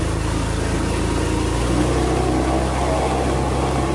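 Low, steady engine-like drone, as of a motor idling, its pitch shifting slightly about two seconds in.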